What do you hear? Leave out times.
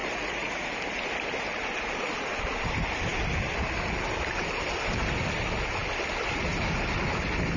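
Shallow stream water running over a stony bed, a steady rushing hiss.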